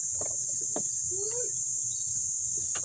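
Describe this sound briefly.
Steady high-pitched insect buzz, with scattered clicks and knocks from hands and tools working on a motorcycle's front fork and fairing.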